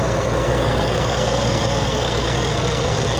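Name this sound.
truck engine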